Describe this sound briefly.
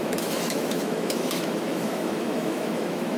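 Metal spatula scraping and clinking against a large steel kadhai as poha is stirred and spread.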